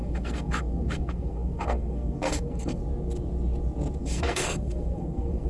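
Soft, scattered scraping and rubbing strokes from hands working at a kitchen counter during food preparation, over a steady low hum.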